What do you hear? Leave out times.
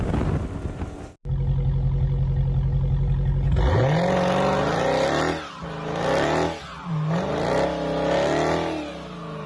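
Dodge Charger V8 engines in quick succession: one at full throttle as it accelerates past.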